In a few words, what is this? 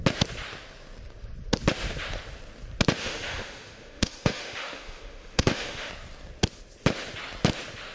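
fireworks cake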